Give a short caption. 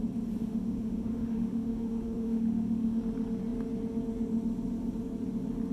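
Jay Peak aerial tram's haul rope running around the bullwheels at speed: a steady, low-pitched hum with a quick, even throb in its loudness.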